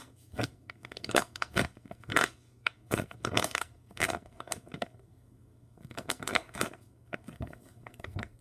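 Clear zip-lock plastic bag crinkling and crackling in irregular bursts as hands squeeze a foam peach squishy inside it. There is a brief pause about five seconds in.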